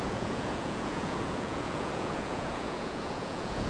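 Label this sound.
ocean waves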